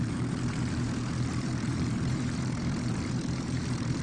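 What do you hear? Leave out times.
North American P-51D Mustang's Packard Merlin V-12 engine running steadily at idle, propeller turning, as the fighter taxis on the ramp.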